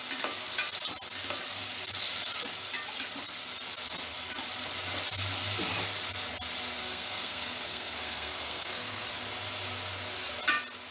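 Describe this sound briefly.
Chopped onions sizzling steadily as they fry in mustard oil in an open pressure cooker, stirred with a perforated metal ladle that knocks and scrapes against the pot now and then.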